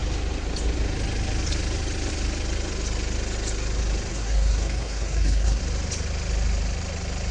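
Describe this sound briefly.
2007 Mitsubishi Pajero SUV's engine idling steadily, with a few sharp clicks over the hum.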